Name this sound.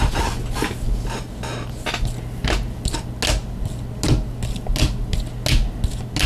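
card holders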